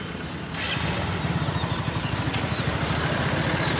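Small motorbike engine running with a fast, even pulse as the bike pulls away and rides on. It gets gradually louder from about a second in, with road and wind noise mixed in.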